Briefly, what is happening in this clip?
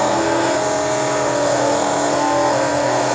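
Toyota Innova engine running steadily under the hiss and whine of a compressed-air applicator spraying carbon cleaner into it during an engine decarbonising treatment.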